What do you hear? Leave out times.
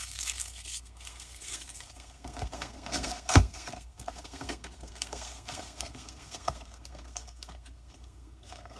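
Crinkling plastic and cardboard handling as a baseball card hobby box is opened and its foil-wrapped card packs are pulled out and stacked on a table, with irregular rustling and a few sharp knocks.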